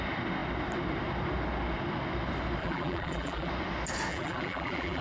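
Boeing 747's jet engines heard from a distance at taxi power: a steady low rumble with a faint whine. Two short clicks come about a second in and about four seconds in.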